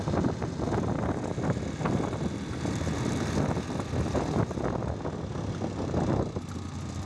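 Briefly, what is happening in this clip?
Wind buffeting the microphone: a loud, uneven rumble.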